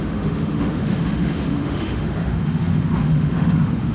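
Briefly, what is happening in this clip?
Steady low rumble and hum of machinery at an airport gate, heard from the jet bridge, growing slightly louder, with a few faint knocks.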